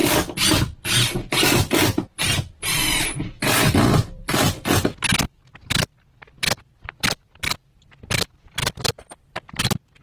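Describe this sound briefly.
A run of sharp knocks and clicks as a plywood wall sheet is fastened to the wall framing.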